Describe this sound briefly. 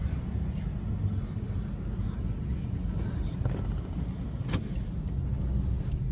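A car running, heard from inside the cabin as a steady low rumble.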